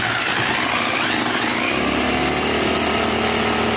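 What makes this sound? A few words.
electric drill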